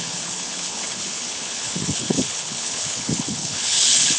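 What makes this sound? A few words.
sizzling meat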